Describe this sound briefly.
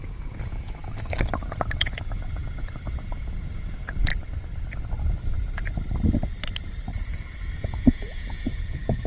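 Kayak paddling: water splashing and lapping against the kayak's hull.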